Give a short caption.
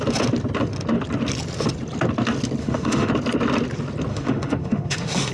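Sea water sloshing and splashing against an outrigger boat's hull, with irregular knocks and clatter from the boat as a fishing line is hauled in by hand.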